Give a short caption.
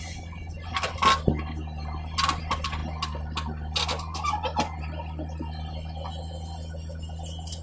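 Diesel engines of a backhoe loader and a tractor running steadily as a low hum, with scattered clatters and knocks through it as the backhoe digs and tips soil into the tractor's trolley.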